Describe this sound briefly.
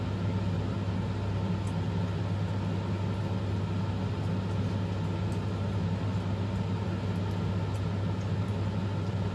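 A steady low mechanical hum, unchanging throughout, with a few faint clicks.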